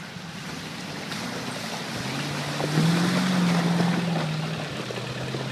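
Engine of a lifted first-generation Range Rover working hard as it climbs a steep muddy bank, its pitch and loudness stepping up about one and a half seconds in and staying high, over a rushing noise of the tyres churning mud and stones.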